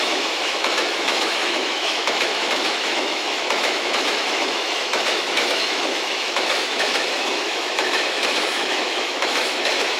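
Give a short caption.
A JR Freight container train's wagons roll past at speed, with wheels clattering steadily over the rail joints.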